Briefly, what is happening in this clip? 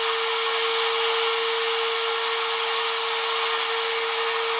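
Porter Cable router motor on a CNC machine spinning up to speed at once and running with a steady high whine while a small V-bit engraves a wooden block.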